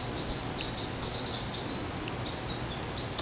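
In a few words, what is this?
bird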